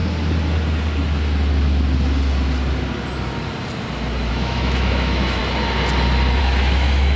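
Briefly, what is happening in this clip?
Arriva GTW diesel multiple unit passing over the level crossing.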